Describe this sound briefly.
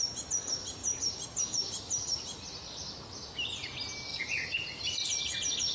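Wild birds singing.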